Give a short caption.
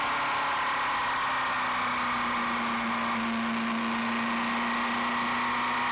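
Suzuki Inazuma 750's inline-four engine, carburettors freshly adjusted, running on the move under heavy wind noise on a fork-mounted camera.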